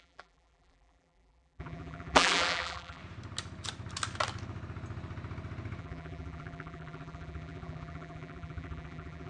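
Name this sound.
rifle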